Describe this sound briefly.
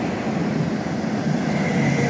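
City trams running on street track.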